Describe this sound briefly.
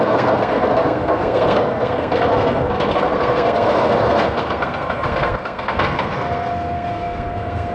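Arrow Dynamics mine train roller coaster running along its steel track: a loud, steady rumble and clatter of the train's wheels on the rails.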